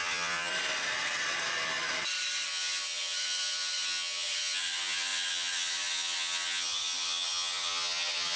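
Angle grinders grinding steel: a steady abrasive hiss with a motor whine, the pitch and character shifting abruptly a few times as one grinding shot gives way to another.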